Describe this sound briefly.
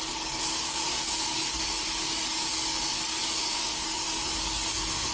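CNC vertical milling machine running its automatic tool-length measuring cycle, the head moving the tool onto the tool setter: a steady hiss with a steady hum underneath.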